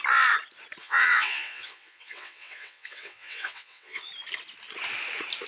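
Two loud, harsh crow caws within the first second and a half. After them come faint soft clicks and wet sounds of a Bhotia dog lapping and chewing milk and chapatis from a plastic tub.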